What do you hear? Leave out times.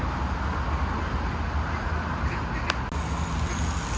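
Steady outdoor background of distant road traffic, a continuous low rumble.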